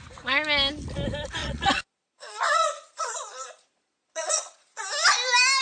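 French bulldog puppy howling in several short, wavering bouts with brief silences between them; the last and longest starts near the end.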